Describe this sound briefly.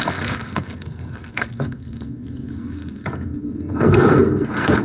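Plastic wrapping crinkling and rustling as it is handled on a newly unboxed stand mixer and its stainless steel bowl, with many irregular sharp clicks and knocks.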